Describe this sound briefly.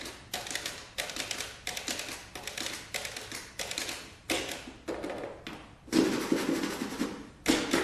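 Accordion played with extended technique: fast, irregular clicking and tapping on its keys and buttons in runs of several clicks, with no pitched notes.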